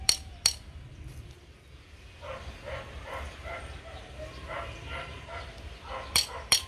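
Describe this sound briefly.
Hand hammer striking a metal rod to drive the oil seal and bearing out of a power steering rack's pinion housing.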